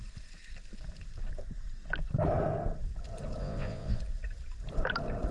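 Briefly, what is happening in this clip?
Water gurgling and sloshing around an underwater camera as a spearfisher swims, in repeated swells.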